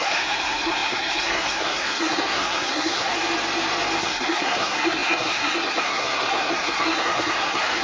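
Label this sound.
rock drill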